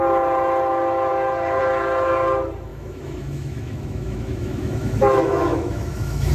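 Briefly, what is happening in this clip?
Amtrak P32AC-DM locomotive's Nathan K5LA five-chime horn.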